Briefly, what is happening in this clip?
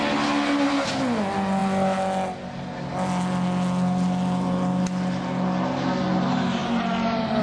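Classic Japanese saloon race cars' engines running hard as several cars go by on the circuit, their overlapping engine notes falling in pitch as each passes. The sound holds loud and steady.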